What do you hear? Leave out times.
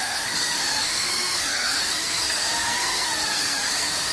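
FPV racing quadcopter's motors and propellers whining continuously, the pitch rising and falling with the throttle and dipping sharply several times as the drone turns and checks its speed.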